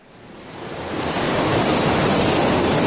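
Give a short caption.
Ocean waves washing in.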